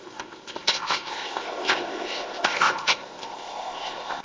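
Welded aluminum dock frame clanking and rattling as it is tipped over on sawhorses: a run of irregular light metallic knocks and clinks, with a faint scrape in the middle.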